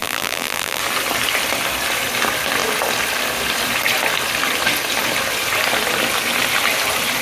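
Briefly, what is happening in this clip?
Chicken drumsticks and pieces frying in oil in a pot: a steady crackling sizzle.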